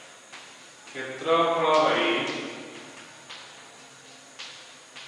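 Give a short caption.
Chalk tapping and scratching on a blackboard as a formula is written, in short strokes.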